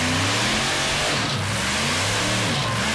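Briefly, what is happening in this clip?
Engines of two lifted Ford mud trucks, an Explorer and a Ranger, revving hard at full throttle as they pull against each other in a tug of war, with tires spinning.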